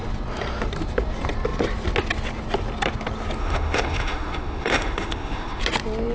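Scattered light clicks and taps of cardboard boxes and plastic packaging being handled, with one sharper knock about four and a half seconds in, over a faint steady hum.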